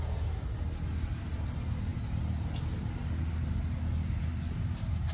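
Forest ambience: insects buzzing steadily in a high, even drone, over a low rumble, with a few faint clicks near the end.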